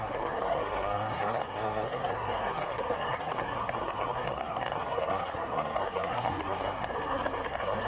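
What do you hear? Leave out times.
Yamaha WR450F's four-stroke single-cylinder engine running under load on a dirt trail, its note rising and falling with the throttle, heard close up from the riding bike.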